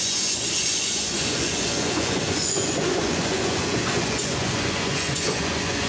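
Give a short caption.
Freight cars of a mixed freight train rolling past close by: steel wheels running over the rails in a steady rumble and clatter.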